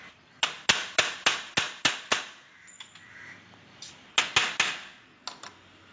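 Small hammer striking a metal fitting on a window frame: seven quick blows about three a second, a pause, then three more.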